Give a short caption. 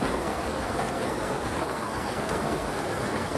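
Steady rush of a river's flowing water, an even unbroken wash of sound.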